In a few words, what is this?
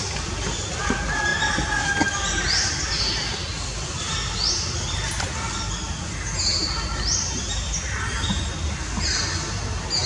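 rooster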